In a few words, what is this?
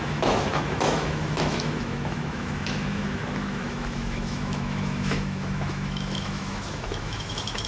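footsteps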